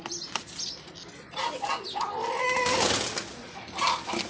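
Plastic crate rubbing and scraping as it is handled, loudest about three seconds in, with birds calling in the background.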